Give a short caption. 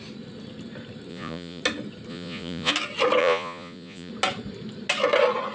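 Metal ladle stirring mutton, spices and water in an aluminium pressure cooker.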